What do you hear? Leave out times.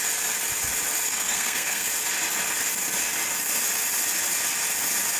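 Shielded metal arc (stick) welding with a 3/32-inch 6010 electrode on mild steel plate.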